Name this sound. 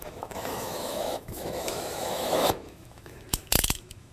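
utility knife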